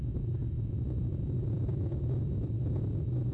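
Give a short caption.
Loud, steady low rumble of wind buffeting an outdoor nest-cam microphone.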